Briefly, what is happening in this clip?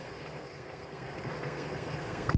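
A running shower gives a steady hiss in the background.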